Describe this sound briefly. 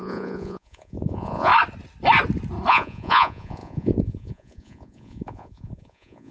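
Puppy barking in short, sharp, high yaps.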